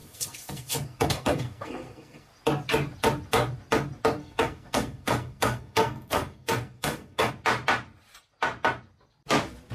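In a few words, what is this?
hammer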